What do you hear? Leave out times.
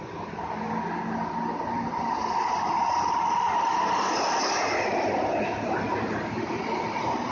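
A high-deck tour coach driving through a bend close by.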